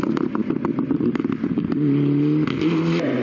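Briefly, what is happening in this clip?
Rally car engines revving hard.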